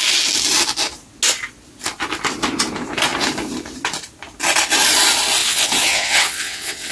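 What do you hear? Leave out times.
Kitchen knife, freshly sharpened, slicing through a sheet of thin flyer paper in a paper-cutting sharpness test: several long hissing cuts separated by short pauses, with paper rustling and a few sharp crackles.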